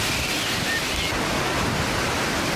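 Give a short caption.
Wind buffeting the microphone in irregular gusts over a steady rushing noise.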